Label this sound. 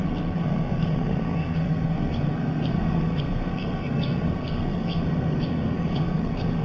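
chirping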